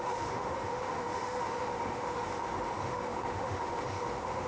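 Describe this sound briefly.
Tea boiling in a stainless steel pot on a gas stove: a steady bubbling hiss with a steady hum under it.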